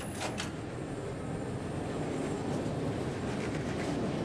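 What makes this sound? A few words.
metro train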